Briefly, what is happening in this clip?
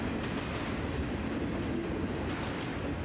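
Freight cars of a long train rolling past, their wheels pounding over a railroad crossing diamond in a repeating clatter, with steady rumble and rail noise between the hits.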